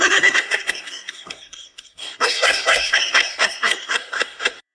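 People laughing hard in rapid short bursts, in two bouts with a brief pause between them, the second one louder.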